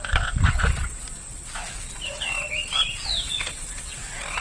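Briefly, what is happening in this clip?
Handling and rustling at the stream's edge, with scattered clicks and a few low thumps.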